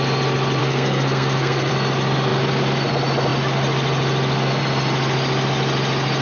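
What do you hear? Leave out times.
Helicopter in steady flight heard from inside the cabin: the engine and rotors make an unbroken drone with a strong low hum.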